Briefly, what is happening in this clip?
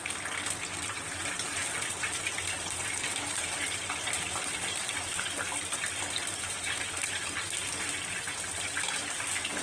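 Raw marinated chicken pieces deep-frying in hot oil on high heat: a steady sizzle with crackling, broken by a few sharp clicks.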